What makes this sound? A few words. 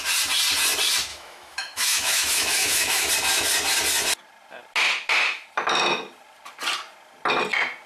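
sandpaper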